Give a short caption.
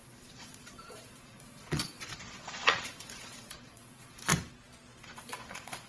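Frozen vacuum-packed meat packages being set down and shuffled on the lid of a chest freezer.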